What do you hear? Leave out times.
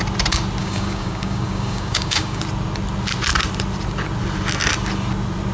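A serrated knife sawing through the hard rind of a passion fruit.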